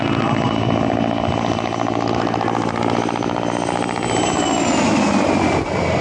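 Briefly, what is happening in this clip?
Mil Mi-2 helicopter flying a display pass: the high whine of its twin turboshaft engines over the beat of the main rotor. The whine falls in pitch as the helicopter passes.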